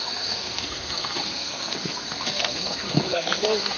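Sea water sloshing and lapping with a few faint small splashes. A faint voice comes in briefly about three seconds in.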